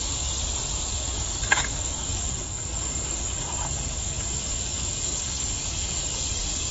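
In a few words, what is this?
insects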